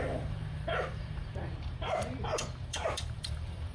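Hmong bobtail dogs at play, giving short yips and play barks that fall in pitch, the loudest right at the start and a few more through the middle. A few sharp clicks come in the second half, over a steady low hum.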